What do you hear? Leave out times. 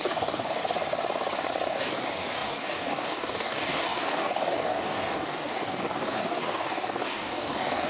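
AS332 Super Puma helicopter lifting off and climbing away.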